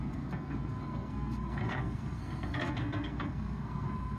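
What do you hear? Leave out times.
Hitachi crawler excavator's diesel engine running steadily under load, with repeated knocks and scrapes as the bucket digs and drags soil across a slope.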